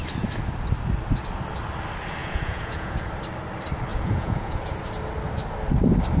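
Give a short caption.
Small birds chirping in short repeated high calls over wind rumbling on the microphone.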